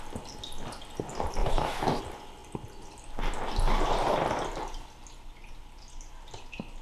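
Scattered single drips of water, with two soft rushing swells about two and four seconds in.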